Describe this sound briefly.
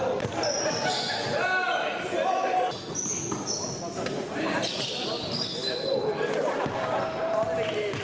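Live basketball game in a gym: the ball bouncing on the hardwood floor amid players' voices calling out, echoing in the large hall.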